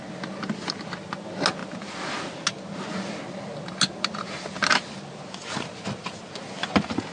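VW Caddy rear seat-belt buckle being latched and released: a sharp click about one and a half seconds in as the metal latch plate snaps in, and a second click a couple of seconds later as the red release button is pressed. Fainter clicks and rustling of the belt webbing come between and after.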